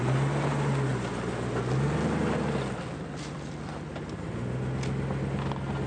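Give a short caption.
First-generation (ZJ) Jeep Grand Cherokee's engine pulling under load as it crawls up a steep rock climb, rising in short revs several times.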